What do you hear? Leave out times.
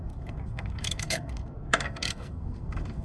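Socket ratchet clicking in short, irregular runs, with light metallic clinks, as the 10 mm bolts on a 2005 Toyota Prius inverter cover are undone.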